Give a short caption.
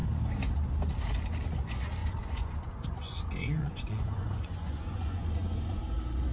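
Car cabin noise on the move: low engine and road rumble that swells and eases several times, with scattered small clicks and knocks.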